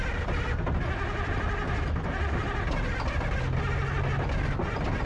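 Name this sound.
diesel engine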